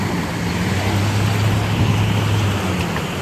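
A vehicle engine running steadily with a low hum, under a wash of wind and moving floodwater.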